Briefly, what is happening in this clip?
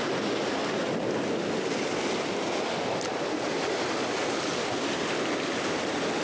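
Ocean surf washing against a rocky shoreline, a steady, unbroken rush.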